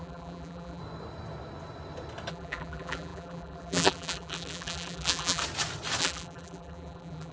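Plastic packaging crinkling and rustling as a dialysis bloodline set is handled: a cluster of sharp crackles starting about three and a half seconds in and lasting about two and a half seconds, over a steady low background hum.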